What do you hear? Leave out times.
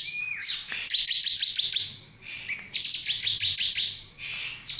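Bar-winged prinia (ciblek) singing: a long run of short, rapid trills of repeated notes, phrase after phrase with brief gaps, some phrases opening with a short rising note.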